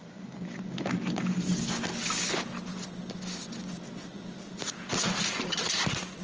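Thin plastic A4 clear file folders being handled and spread out by hand: rustling and sliding of the plastic sheets, then a run of sharp crackles and taps near the end as they are laid down.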